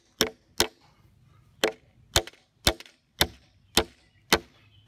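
Hammer blows on the end of a short black steel pipe, driving it into a tight-fitting hole drilled in a wooden post: about ten sharp strikes at roughly two a second, with a short pause about a second in.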